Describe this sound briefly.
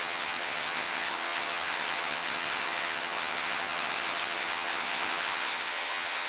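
Steady heavy rain: a loud, dense, even hiss, bright rather than deep, with no single drops standing out.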